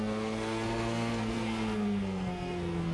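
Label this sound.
race car engine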